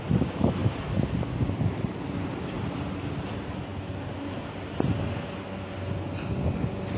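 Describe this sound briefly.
Outboard motor of a small fishing boat running past.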